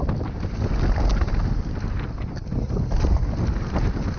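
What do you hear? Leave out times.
Wind noise on a helmet-mounted GoPro microphone during a fast downhill mountain-bike descent, over the tyres on a dirt and gravel trail and the bike's steady rattle and small knocks over bumps.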